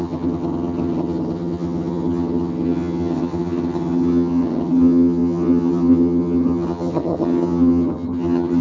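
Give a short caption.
Dirt bike engine running while riding, its pitch rising and falling with the throttle.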